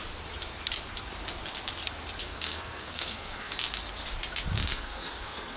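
Chorus cicadas singing together: a loud, steady high-pitched shrill with scattered sharp clicks running through it.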